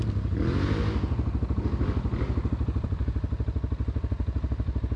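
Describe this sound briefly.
CFMoto CForce 600 ATV's single-cylinder engine running steadily.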